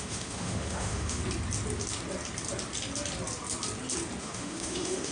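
Light rain falling and dripping, faint, with many small ticks of drops over a soft steady hiss.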